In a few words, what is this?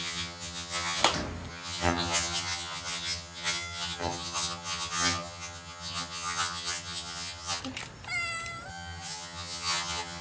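cat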